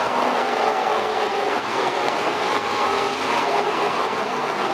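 Engines of several Outlaw Street Stock dirt-track race cars running steadily as they circle the oval.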